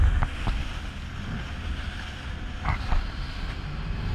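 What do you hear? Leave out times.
Motorboat under way: the engine's steady low rumble under the rush of water and wind past the hull.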